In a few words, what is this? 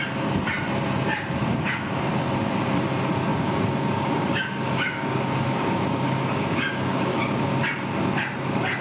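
dog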